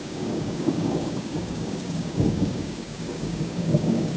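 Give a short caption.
Thunder rolling in long low rumbles over steady rain.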